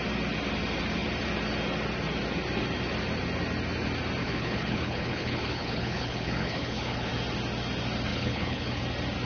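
A concrete floor grinder working a concrete floor while an industrial three-phase dust extractor runs on its hose, drawing off the dust. Together they make a steady motor hum under a rush of air and grinding noise, even throughout.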